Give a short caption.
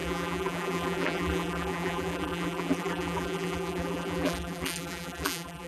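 Two metal Beyblade spinning tops, Basalt Horogium 145WD and L-Drago Destroy F:S, battling.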